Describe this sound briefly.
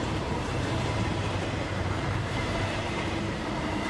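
Double-stack intermodal freight cars rolling past: a steady rumble of steel wheels on rail.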